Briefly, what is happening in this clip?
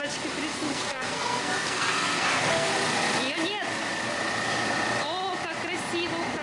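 Busy coffee-shop ambience: indistinct voices of customers and staff talking over a steady background din, with a few sharp clicks and knocks.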